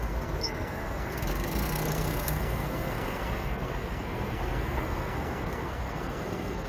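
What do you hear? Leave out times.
City street traffic noise.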